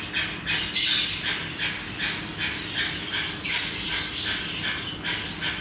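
Small aviary birds calling: a steady run of short, high chirps, about three a second, with a louder, harsher burst about a second in and another near four seconds.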